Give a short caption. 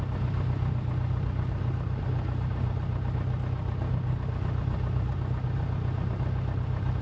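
Robin DR400 light aircraft's piston engine and propeller running steadily at low power while taxiing, heard from inside the cockpit as a constant low drone.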